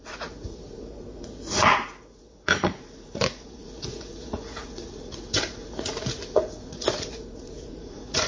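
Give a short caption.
A chef's knife cutting watermelon on a wooden cutting board, with a few sharp knocks of the blade on the board scattered through. The light crinkle and knock of a clear plastic deli container as watermelon chunks are packed into it.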